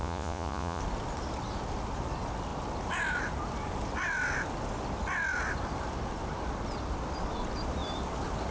Tempelhofer Feld, Berlin, Deutschland - dry leaves
at the poplar trees, dry leaves rattling
(Sony PCM D50)
Berlin, Germany, 29 December, 15:40